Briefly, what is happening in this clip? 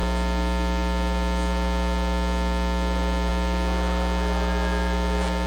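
Steady electrical mains hum: a low hum with a ladder of buzzing overtones above it, unchanging throughout and louder than anything else.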